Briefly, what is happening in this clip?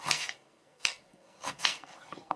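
Kitchen knife cutting through a firm green guava and knocking on a wooden cutting board.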